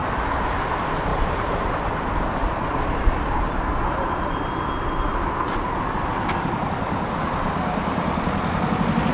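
Steady city street traffic noise, with a vehicle passing close about nine seconds in.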